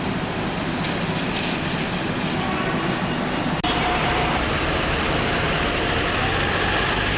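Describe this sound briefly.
City-centre bus traffic: diesel and hybrid double-decker buses running, pulling away and passing on wet road.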